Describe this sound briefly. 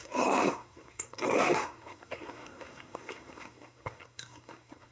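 Close-miked eating of spicy jjamppong noodles: wet chewing clicks throughout.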